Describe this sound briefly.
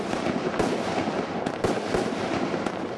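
A 77-shot Canopus firework cake firing.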